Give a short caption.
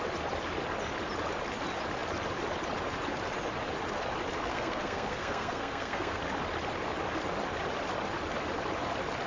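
Steady running water, an even, unbroken rush and trickle.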